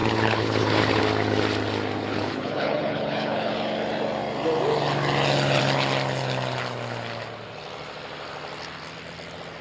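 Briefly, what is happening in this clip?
Hawker Hind biplane's Rolls-Royce Kestrel V12 engine flying past low, a steady drone dropping in pitch as it goes by.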